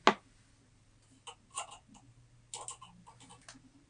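Mostly quiet handling of small paint jars on a wooden tabletop: one sharp click about a quarter second in, then a few faint taps and soft knocks as a jar is set down.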